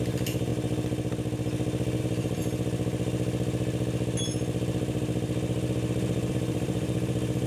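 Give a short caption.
Kawasaki Ninja 250 FI parallel-twin engine idling steadily at a cold fast idle of about 1,800 rpm, running again after a no-start caused by long disuse.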